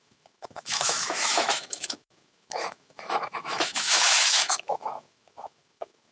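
Pen strokes scratching across paper: two runs of quick strokes lasting about a second and a half each, followed by a few short, faint scratches.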